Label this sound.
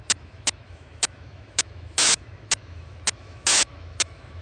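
rumble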